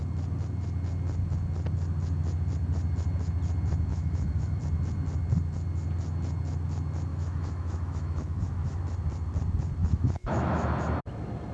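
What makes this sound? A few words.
insect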